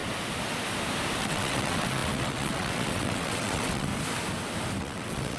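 Pacific Ocean surf breaking and churning, a steady wash of noise, with strong wind blowing across the microphone.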